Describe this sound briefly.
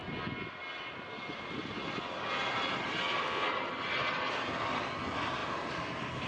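Boeing 737-800's CFM56-7B jet engines at takeoff thrust during the takeoff roll.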